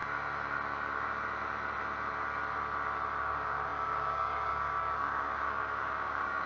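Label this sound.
paramotor engine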